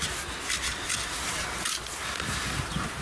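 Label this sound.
clicking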